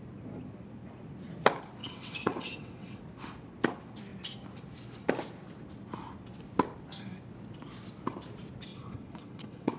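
Tennis rally on a hard court: a sharp pop each time a racket strikes the ball, about every one and a half seconds, with softer bounces of the ball in between.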